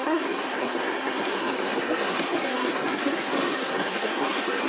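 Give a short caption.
Tank cars of a freight train rolling past close by, their wheels clattering steadily over the rails.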